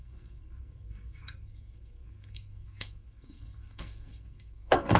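Folding knives being handled and lifted off a rubber mat: a few light metallic clicks and taps, a sharper click about three seconds in, and a louder handling clatter near the end.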